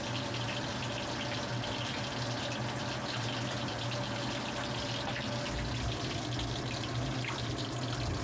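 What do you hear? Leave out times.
Kitchen tap running steadily into a metal bowl in a stainless steel sink, splashing water, with a low steady hum beneath.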